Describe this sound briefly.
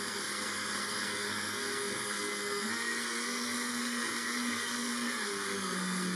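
Countertop blender motor running at full speed, blending ice, water and chopped vegetables into a runny smoothie.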